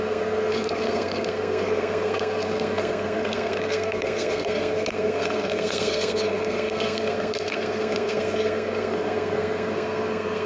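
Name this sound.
machine hum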